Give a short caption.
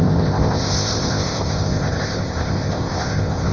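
Steady running noise inside a Mercedes-Benz O-500 U city bus (Caio Millennium BRT body) driving along at speed: the diesel engine's low drone and tyre and road noise.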